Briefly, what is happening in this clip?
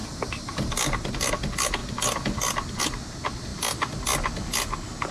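Hand ratchet clicking in runs with pauses as a socket on an extension turns a thermostat housing bolt into the aluminum water pump.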